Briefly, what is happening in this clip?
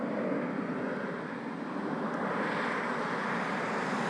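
Jet airliner flying overhead.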